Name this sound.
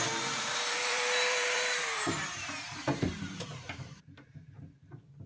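rotary tool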